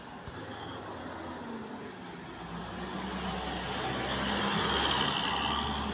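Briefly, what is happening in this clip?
Heavy trucks and a bus passing by on a road, their engine drone and tyre noise swelling and fading with each pass.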